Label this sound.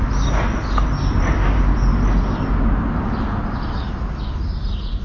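birds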